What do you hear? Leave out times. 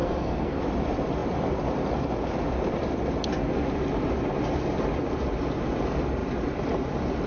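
Steady road and engine rumble heard from inside the cabin of a moving vehicle, with a few light ticks.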